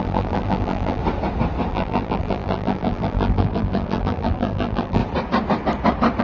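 Train running over the track: a steady rumble with a fast, regular clickety-clack of wheels, about four to five clicks a second, growing louder near the end.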